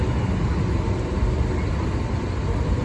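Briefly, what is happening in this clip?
AnsaldoBreda P2550 light-rail train pulling out of a station.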